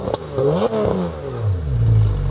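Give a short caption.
Car engine revved several times, its pitch climbing and falling with each blip.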